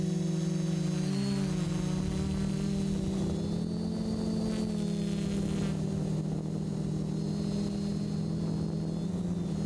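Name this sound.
quadcopter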